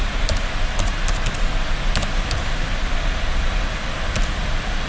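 Typing on a computer keyboard: scattered single keystrokes at an uneven pace, over a faint steady low hum.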